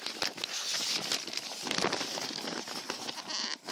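Newspaper being crumpled and rustled right at the microphone: a dense, crackly rustle that dips briefly near the end.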